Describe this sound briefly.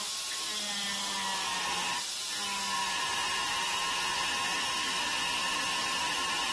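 Handheld power tool winding up.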